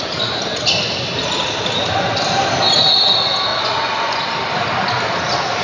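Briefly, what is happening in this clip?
Indoor basketball game in a large, echoing gym: a ball bouncing on the hardwood court, sneakers squeaking in short high chirps, and players and onlookers talking and calling out in an overlapping, unintelligible din.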